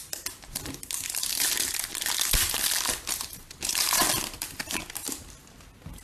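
Wrapper of a Panini Donruss Optic basketball card pack crinkling and tearing as it is ripped open by hand, with a sharp crack about two and a half seconds in and a last loud rustle about four seconds in.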